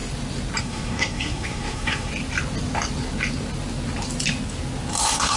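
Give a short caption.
Crisp fried churros bitten and chewed close to a microphone: scattered crunches and chewing throughout.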